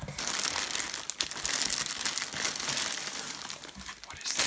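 Clear plastic packaging bag around a packed tent crinkling as it is gripped and lifted out of a cardboard box, with a louder burst of crinkling near the end.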